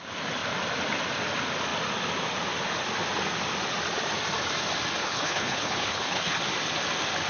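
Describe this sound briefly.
Steady rush of a rocky forest stream's small waterfalls and cascades pouring over boulders.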